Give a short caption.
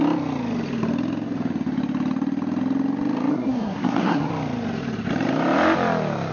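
Kawasaki Vulcan 800 V-twin running through aftermarket Vance & Hines exhaust pipes, on a re-jetted carburettor with a high-flow K&N air filter. It is blipped repeatedly by hand, the pitch rising and falling with each rev.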